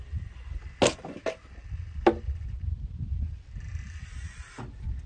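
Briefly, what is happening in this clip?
Wooden poles and sawn planks of firewood being lifted and dropped onto a woodpile, knocking against other wood in irregular sharp clunks.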